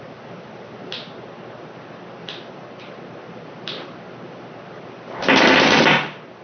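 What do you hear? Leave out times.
Baofeng handheld radio on test with an improvised antenna.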